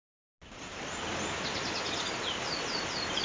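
Caged finches chirping faintly over a steady hiss: a few short falling calls and a quick trill near the end. The sound cuts out completely for about half a second just after the start.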